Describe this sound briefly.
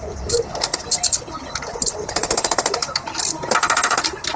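Several short bursts of rapid clicking, like a ratchet wrench working bolts on the cylinder head.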